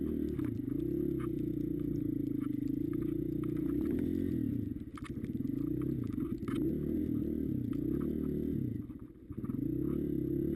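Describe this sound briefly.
Honda CRF150F dirt bike's single-cylinder four-stroke engine running under load as it is ridden through snow, the revs rising and falling with the throttle.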